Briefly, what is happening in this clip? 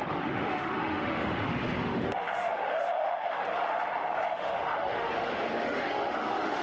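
Jet engine of a fighter jet flying a display pass, a steady loud rushing noise.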